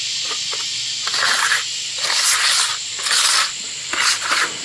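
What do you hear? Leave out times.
A steady, high insect chorus of crickets, with many short, irregular scraping and knocking sounds from handwork over it.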